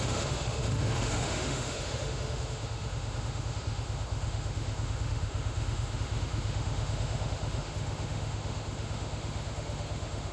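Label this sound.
motorcycle engine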